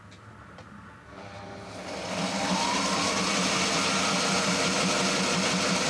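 Sailrite Ultrafeed walking-foot sewing machine: a few light clicks, then the motor starts, its whine rising as it speeds up, and it runs steadily sewing a close, buttonhole-like zigzag through cloth with a fast, even stitch beat. It runs smooth and quiet.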